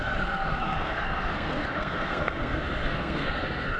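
Football stadium field sound: a steady hubbub of many distant voices and shouts from the crowd and the pitch after a goal.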